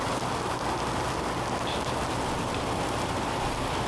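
Grilled ham-and-cheese sandwich frying in an oiled cast iron skillet: a steady sizzle with scattered faint crackles.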